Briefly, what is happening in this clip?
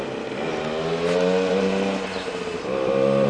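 1973 Suzuki TC125's two-stroke single-cylinder engine revving as the motorcycle rides toward the listener, growing louder.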